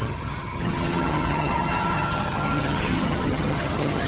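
A click from the hall call button, then about a second in the elevator's doors slide open with a steady low rumble and a faint steady whine from the door operator.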